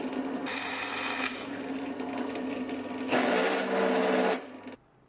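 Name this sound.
drill press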